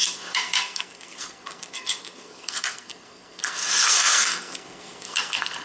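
Tyco slot cars on a plastic track, a run of sharp clicks and clattering ticks as they run and rattle over the track. About three and a half seconds in comes a brief rasping hiss as one car is handled and pushed along its slot by hand.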